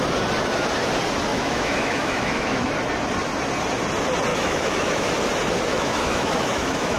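Sea surf breaking and washing in: a steady, continuous rush of water.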